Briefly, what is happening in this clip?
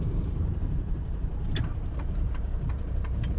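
Mercedes-Benz Atego 1024 truck's diesel engine running at low speed, heard from inside the cab as a steady low rumble.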